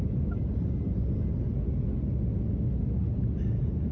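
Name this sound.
airplane cabin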